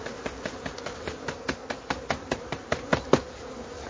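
Honeybees buzzing with a steady hum from an opened hive of an active wintering colony. Many small irregular clicks and taps sound over it, loudest a little after three seconds in.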